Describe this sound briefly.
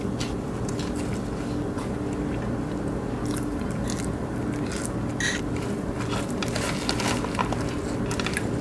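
Hands working a bamboo rolling mat over a seaweed rice roll, with small clicks and crackles from the mat and sticky rice.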